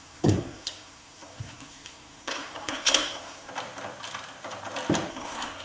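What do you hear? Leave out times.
Socket wrench and metal parts clicking and knocking as the 13 mm bolts holding a Lotus Elise's handbrake are worked loose, with a run of small irregular clicks and five thumps.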